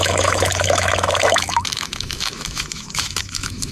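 Noodle cooking water poured in a thin stream from an aluminium mess tin, splashing into lake water. The pouring stops a little under two seconds in, leaving only faint small clicks.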